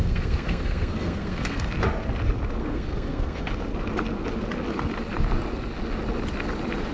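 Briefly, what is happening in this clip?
Mountain bike running down a dirt trail: a steady rumble of tyres and wind on the camera microphone, with small rattles and knocks.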